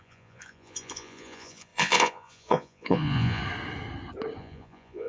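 Small metal parts of a GM12F carburettor clicking and clinking as they are handled. Two sharp knocks about one and a half and two and a half seconds in come as parts are set down on the table, followed by a short rattle.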